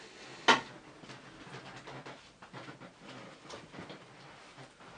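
Small clicks, knocks and clatter of things being handled in a small room, with one sharp knock about half a second in.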